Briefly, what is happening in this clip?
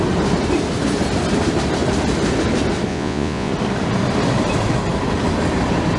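CSX freight train's cars rolling past close by: a steady, loud noise of steel wheels on rail.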